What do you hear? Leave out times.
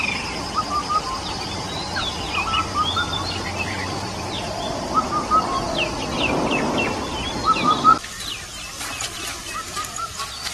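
Wild birds calling: many short chirps throughout.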